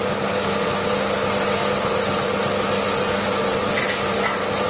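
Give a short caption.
Drum coffee roaster running, its motor and blower making a steady mechanical drone with a constant hum.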